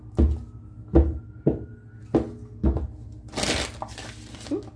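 A tarot deck being shuffled by hand: a string of sharp taps and knocks about every half second as the cards are handled, with a short rasping riffle of cards a little past halfway.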